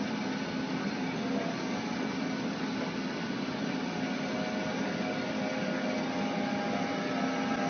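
Excavator diesel engine running steadily under load while its hydraulic auger drill turns and bores into the soil; a constant low drone.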